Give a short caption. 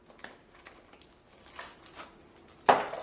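Packaging being handled on a table: soft scattered taps and rustles from a cardboard box.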